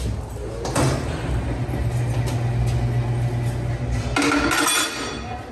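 Motorcycle tire-changing machine: a click about half a second in, then its motor runs with a steady low hum for about three and a half seconds. Near the end comes a short loud burst of metal clanking and clinking as the tire is worked off the wheel on the machine.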